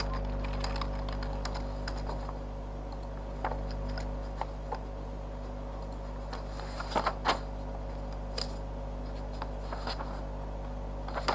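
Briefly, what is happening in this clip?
A paper leaflet and a plastic headset being handled close to the microphone: irregular rustles, taps and light knocks, over a steady low electrical hum.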